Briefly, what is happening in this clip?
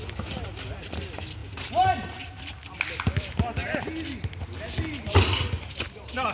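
Basketball bouncing on an outdoor hard court, with many short thuds throughout, mixed with running footsteps and players' brief shouts.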